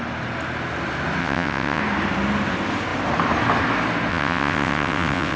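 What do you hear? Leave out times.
Several diesel fire engines pulling away one after another, their engines revving up and dropping back again and again as they shift through the gears.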